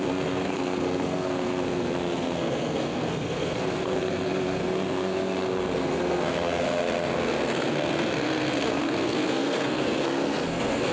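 Husqvarna SM510R single-cylinder four-stroke supermoto engine heard onboard, accelerating hard, its note climbing and dropping several times as it revs up and shifts through the gears. Other supermoto engines in the pack run underneath it.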